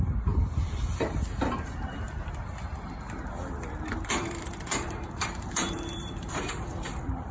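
Steel cattle squeeze chute clanking and rattling, with scattered metal knocks. Three sharp clanks, each ringing briefly, come a little under a second apart about halfway through.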